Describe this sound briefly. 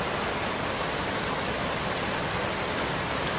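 Steady rain falling: a dense, even hiss of drops with faint individual drop ticks, gradually getting louder.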